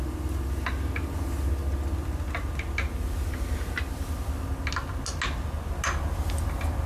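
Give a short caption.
Irregular light clicks and ticks of a Ford tractor's left brake rod and its threaded clevis being turned and worked by hand, over a steady low hum.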